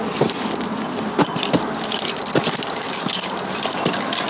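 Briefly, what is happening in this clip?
Ice tools being swung and planted into the ice as the climber moves up, making a string of sharp, irregular strikes, with the metallic clinking of carabiners and climbing hardware.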